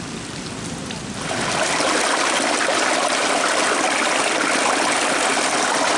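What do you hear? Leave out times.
Small mountain stream running over mossy rocks.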